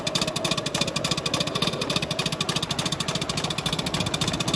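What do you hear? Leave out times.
Polly Trojan 5-inch gauge coal-fired miniature steam locomotive, fitted with a Kordina exhaust, running with a train of coaches: rapid exhaust beats and wheels on the rails, with the microphone riding just behind the engine.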